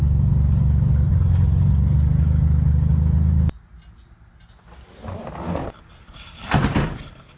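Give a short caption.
Chevrolet Corvair's air-cooled flat-six running steadily, heard from inside the car.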